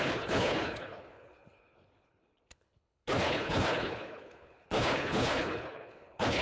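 Rifle fired in quick pairs of shots, about half a second between the two shots of each pair: four doubles, the last right at the end. Each shot cracks sharply and echoes out over a second or more.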